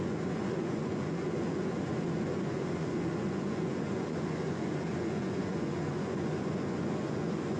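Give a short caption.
Cabin noise of a Cessna P210 Centurion in flight: the steady drone of its turbocharged six-cylinder piston engine and propeller, with airflow rushing over the airframe, at an even level throughout.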